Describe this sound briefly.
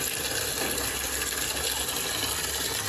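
A small motor whirring steadily with a low hum.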